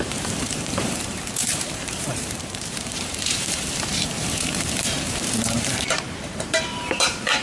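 Wood fire crackling in a makeshift cooking stove: sharp, irregular pops over a soft hiss.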